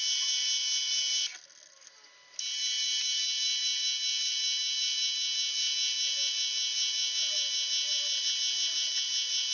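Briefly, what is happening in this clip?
Small milling machine's spindle running with a steady high-pitched electric whine while a twist drill bores a hole in an aluminium bar held in a vise.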